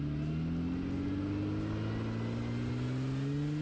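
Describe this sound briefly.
Jeep Wrangler's V6 engine pulling the vehicle along under acceleration, its pitch rising steadily.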